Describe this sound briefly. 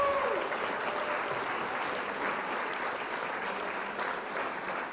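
Crowd applauding and cheering.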